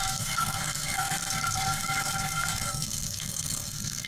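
Oil with paprika and food colouring sizzling lightly in a small pan as it is stirred: a tempering (baghar) being warmed just briefly, short of burning. A faint steady whine sounds behind it and stops about three seconds in.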